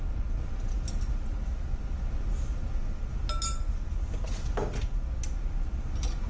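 A few light clinks of kitchenware, a metal measuring spoon and a clear canister lid against glass, as sugar is measured into a glass mixing bowl; one clink about three seconds in rings briefly. A steady low hum runs underneath.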